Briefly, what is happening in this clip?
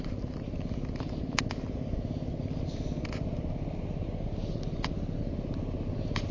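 Steady low outdoor rumble with a few light clicks scattered through it.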